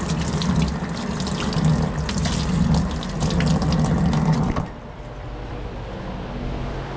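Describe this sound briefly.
Water running from a utility sink tap and splashing over a stainless steel trim molding as it is rinsed.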